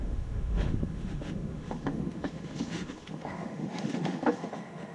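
Scattered light taps and knocks on a wooden dock's deck boards, with wind rumbling on the microphone for the first three seconds.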